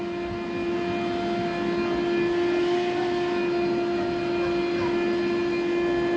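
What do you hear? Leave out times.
Vacuum cleaner running with a steady hum while its hose is moved over a rug.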